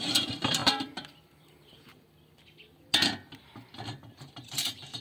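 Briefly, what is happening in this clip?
Small metal spatula scraping and tapping over a thin flatbread on a hot black iron griddle, in runs of quick rasping strokes broken by short pauses.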